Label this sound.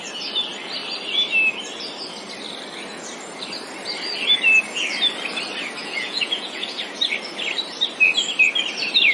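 birds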